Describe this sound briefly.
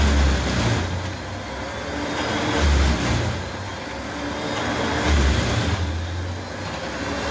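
Bandit 2090 drum chipper chipping spruce: its engine is working under load as the drum cuts and throws chips out the discharge chute.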